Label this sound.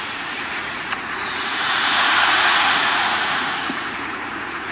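ambient noise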